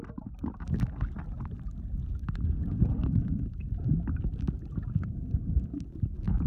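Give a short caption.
Water noise picked up by a camera held underwater by a snorkeler: a steady low rumble with scattered clicks and a few louder rushes of splashing water.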